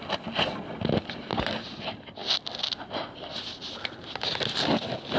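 Footsteps in snow: an uneven series of crunches, with the rustle of a jacket and the handheld camera being jostled against it.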